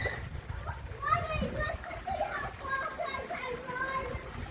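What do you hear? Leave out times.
Children shouting and calling to each other while playing in a swimming pool, with water splashing over the steady pour of a fountain spout into the pool.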